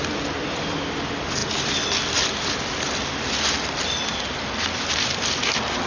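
Dry fallen leaves and grass rustling and crunching in short, scattered bursts as two coonhounds sniff and paw through them.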